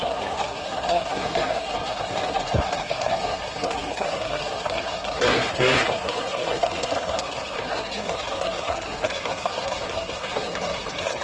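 Used engine oil draining from a Toyota 1KD diesel's sump in a thin stream into a metal drain pan, splattering steadily into the pooled oil. About five and a half seconds in there is a brief, louder noise.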